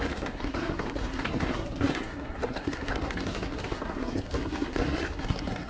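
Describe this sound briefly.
Mountain bike riding down a rough trail: tyres rolling and skidding over dirt and rock, the frame and chain clattering with many small knocks, over wind noise and a steady hum.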